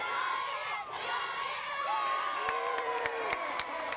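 Crowd of children and adults cheering and shouting, with scattered clapping joining in during the second half.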